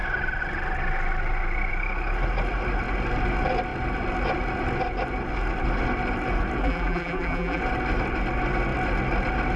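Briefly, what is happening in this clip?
Axial SCX10 Deadbolt RC truck driving through snow, heard from a camera mounted on the truck.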